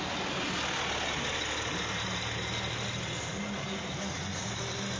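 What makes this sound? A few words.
truck horn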